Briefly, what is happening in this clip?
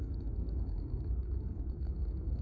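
Steady low road and engine rumble heard inside the cabin of a moving car.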